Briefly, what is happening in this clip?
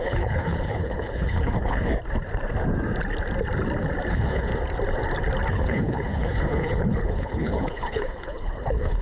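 Muffled underwater gurgling and bubbling picked up by a camera below the surface, with the rush of scuba divers' exhaled bubbles swelling and fading at irregular moments.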